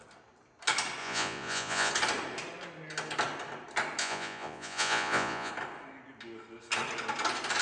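Metal securement chain rattling and clanking as it is handled and hooked up. It comes in two spells, a long one starting about a second in and a shorter one near the end, with a short break between them.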